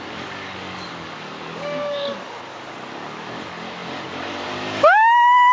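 Quad ATV engines running over the rush of a fast shallow river. Near the end comes a loud, drawn-out yell whose pitch rises, holds and then slides down.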